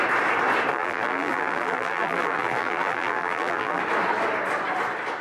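Audience applauding, a dense steady clapping that gradually fades toward the end.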